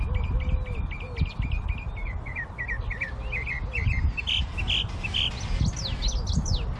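Small songbird chirping in a quick run of notes that speed up, then a few higher sweeping notes near the end, over a steady low rumble.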